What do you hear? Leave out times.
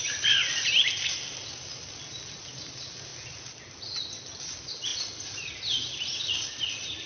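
Songbirds chirping and singing.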